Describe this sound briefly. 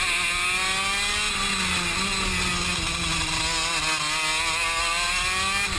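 KZ2 shifter kart's 125 cc two-stroke engine at racing speed, its pitch climbing in repeated sweeps and dropping back as it goes through the gears and slows for corners.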